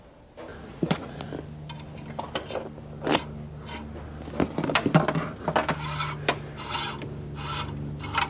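Handling sounds in a diesel pickup's engine bay after an oil fill: scattered clicks and knocks of plastic parts, then a few short rubbing swishes in the middle, over a low steady hum.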